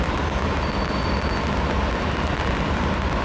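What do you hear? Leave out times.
Diesel-electric freight locomotive approaching, a steady low rumble under an even hiss with frequent faint crackles.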